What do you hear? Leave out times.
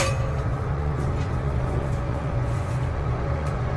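Heavy diesel engine running steadily at a construction site, with a few sharp metallic clanks of steel on steel.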